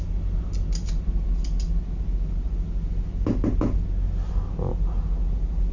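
Light clicks and taps from an aluminium tactical pen and small items being handled on a work table, with a louder clatter of knocks about three seconds in, over a steady low hum.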